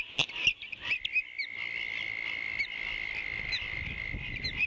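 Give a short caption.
A dense chorus of rapid high chirps and calls from birds and frogs.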